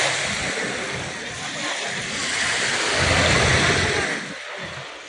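Lake waves washing onto a sandy beach, swelling and easing twice, with some wind on the microphone.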